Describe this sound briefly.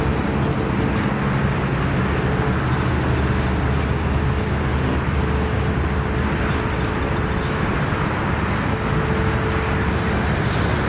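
Freight train's tank cars and covered hoppers rolling past, a steady rumble of steel wheels on the rails.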